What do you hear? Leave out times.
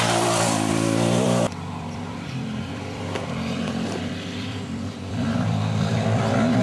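Dirt bike engines revving and pulling away, their pitch stepping up and down with throttle and gear changes.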